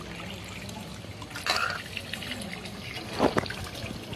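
Potatoes being washed by hand in water: water sloshing and trickling, with two louder splashes, about one and a half seconds in and again about three and a half seconds in.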